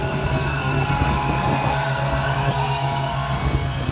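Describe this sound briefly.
Handheld leaf blower running steadily at full throttle, a droning fan whine that pushes a small wheeled cart along.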